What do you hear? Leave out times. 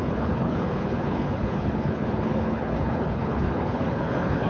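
Steady outdoor background noise: a low rumble with a faint steady hum over it.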